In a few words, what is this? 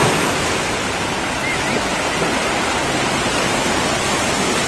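ocean waves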